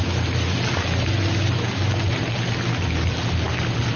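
Steady rush of running and splashing water, with scattered small drip-like ticks.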